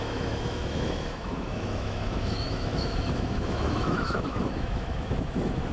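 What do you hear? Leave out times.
Honda CG 160 Fan motorcycle's single-cylinder four-stroke engine running while riding through city traffic. The engine note rises and falls as it speeds up and slows.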